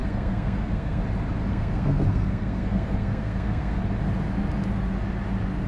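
Steady engine hum and tyre road noise heard inside a Suzuki car's cabin as it drives at cruising speed.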